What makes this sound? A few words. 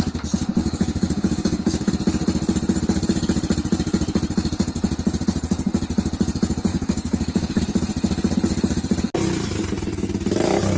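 dirt bike engine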